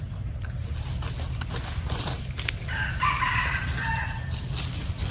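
A rooster crows once, a call of about a second and a half starting a little past two and a half seconds in. Scattered crackles of dry leaves underfoot run around it.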